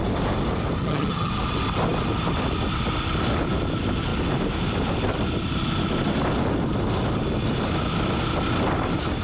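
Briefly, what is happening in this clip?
Motorcycle engine running steadily while being ridden over a rough dirt road, with heavy wind rushing over the microphone.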